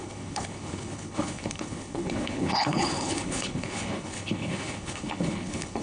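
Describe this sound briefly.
Black plastic IP67 waterproof cable connector being handled and its cable gland screwed tight on a mains cable.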